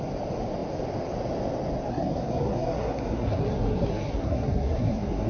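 Wind rumbling on the microphone over small waves washing up a sandy beach, a steady noise that grows slightly louder.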